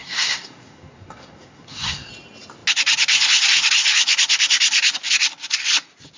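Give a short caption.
Woodworking sounds in a sequence.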